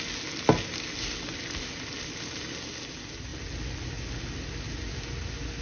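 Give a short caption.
Baby bella mushrooms sizzling in butter and sauce in a nonstick frying pan, stirred with a slotted spatula that knocks and scrapes against the pan now and then.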